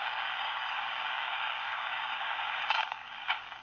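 Steady hiss of band noise from an HF single-sideband receiver's speaker, tuned to a quiet 20-metre band with no station heard. Near the end a few sharp clicks of the front-panel keypad buttons sound as a frequency is keyed in, and the hiss drops away.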